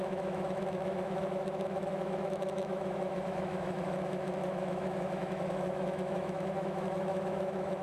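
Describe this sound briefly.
DJI Phantom quadcopter's motors and propellers buzzing in flight, heard close up from the camera on board.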